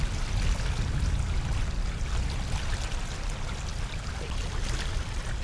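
Water rushing and splashing along the hull of a sailing yacht under way, under a loud, uneven rumble of wind on the microphone.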